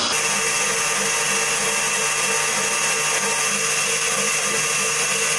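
Electric stand mixer running steadily at speed, its wire whisk whipping egg whites into an Italian meringue.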